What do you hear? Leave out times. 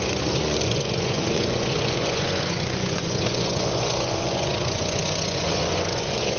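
Several racing riding lawn mowers' small engines running hard together, their pitch rising and falling over and over as the mowers circle the track and pass close by.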